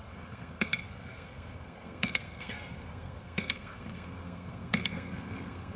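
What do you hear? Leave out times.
Sledgehammer blows driving a big-top tent stake into the ground.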